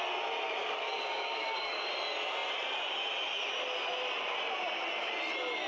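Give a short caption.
Large stadium crowd cheering and shouting, a loud, steady mass of voices with single long shouts carrying above it.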